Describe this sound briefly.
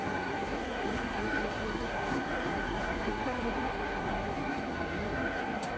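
A slow-moving rail work train of tank cars and a track machine, powered by a GP40FH-2 diesel locomotive, rolling past close by, its wheels clicking over the rail joints.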